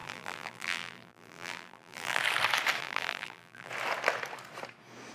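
Handling noise from heavy steel lathe parts being shifted on a workbench: several bouts of rustling and crinkling from the brown paper under them, with light scrapes and knocks of metal on the bench.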